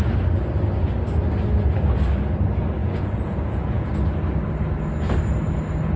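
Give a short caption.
Inside a moving Transjakarta city bus: steady engine and road rumble.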